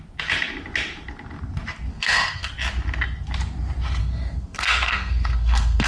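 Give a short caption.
Screwdriver and small metal parts clicking and knocking irregularly against a 1979 Johnson 15 hp outboard's powerhead as parts are unfastened and taken off.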